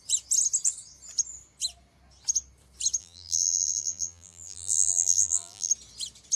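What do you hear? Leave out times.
Crimson sunbird calling in a lure recording: rapid, high-pitched chirps and short trills.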